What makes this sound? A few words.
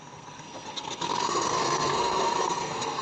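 tractor engine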